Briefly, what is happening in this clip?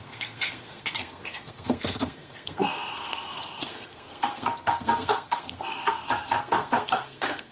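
Hand-held carving chisel paring wood without a mallet.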